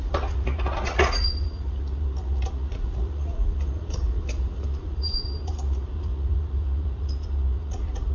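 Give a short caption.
Small metal tools clicking and tapping against a phone during disassembly, over a steady low hum.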